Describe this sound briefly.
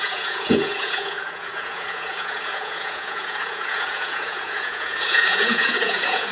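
Jet airliner's turbofan engine heard from the cabin over the wing.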